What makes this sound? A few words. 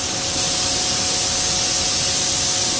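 spray gun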